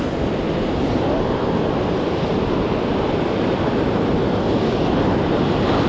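Ocean surf washing over and between the boulders of a rock jetty: a steady rushing of breaking waves and foaming water.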